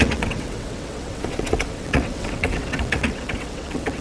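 Typing on a computer keyboard: irregular runs of keystroke clicks with brief pauses.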